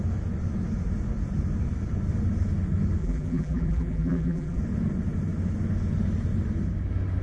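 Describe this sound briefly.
Steady running rumble of a moving train heard from inside a passenger coach, the wheels rolling on the rails.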